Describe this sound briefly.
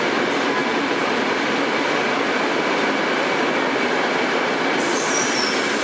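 Passenger train carriages rolling past at a station platform and slowing, the wheels rumbling steadily.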